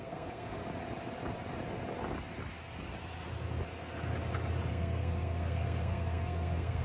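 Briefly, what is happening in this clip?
Longtail boat engine running steadily under way, with water rushing past the hull.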